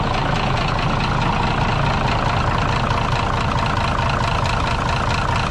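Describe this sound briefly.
International Harvester TD-24 bulldozer's 1091-cubic-inch UD-1091 pre-cup diesel engine running steadily on diesel after its gasoline start, firing evenly on all cylinders.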